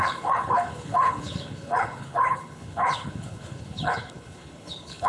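A dog barking, about nine short barks, several in quick succession at first and then a few more spaced a second or so apart.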